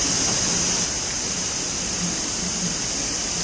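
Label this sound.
background noise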